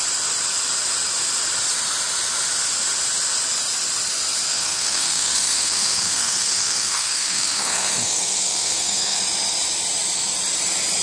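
Hypertherm Powermax45 XP air plasma torch cutting expanded steel mesh over a water table: a steady, high hiss.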